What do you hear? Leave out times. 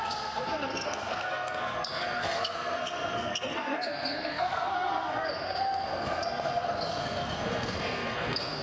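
Basketball game in a large, echoing gym: a basketball bouncing on the hardwood floor, short high shoe squeaks and players' voices calling out.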